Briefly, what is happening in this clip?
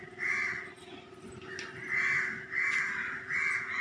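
Crow cawing repeatedly: a run of short caws, with a short pause after the first three, over a faint steady hum.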